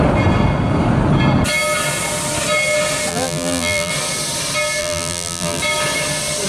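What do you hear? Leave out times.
A wooden passenger coach rolls past on narrow-gauge track with a low rumble.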